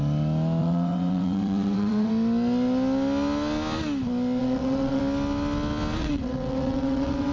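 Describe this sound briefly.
2007 Yamaha R6's inline-four engine accelerating hard, its pitch climbing steadily.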